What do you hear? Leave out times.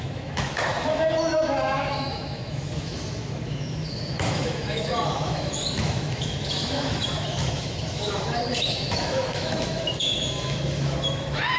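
Players' voices calling out in an echoing gym over a steady low hum.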